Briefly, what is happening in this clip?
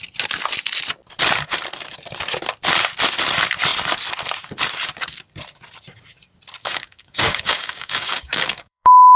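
Hands crumpling and crushing paper bags: irregular bursts of crackling, rustling paper.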